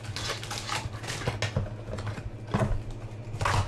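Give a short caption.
A box of trading cards being opened and its packs handled by hand: an irregular run of light clicks, taps and rustles of cardboard and packaging.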